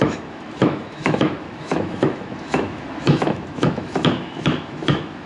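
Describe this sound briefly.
Cleaver and knife slicing carrot on thick round wooden chopping blocks.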